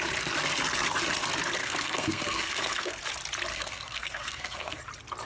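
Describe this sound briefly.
Tap water running steadily while fresh mint leaves are washed to rinse out sand.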